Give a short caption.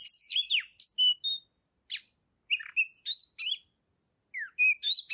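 Oriental magpie-robin (kacer) singing: varied high-pitched whistled and chattering phrases separated by short pauses.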